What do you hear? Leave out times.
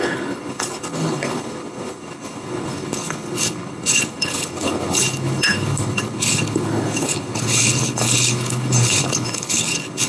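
Small glass dish being handled: light taps, clinks and soft rustling.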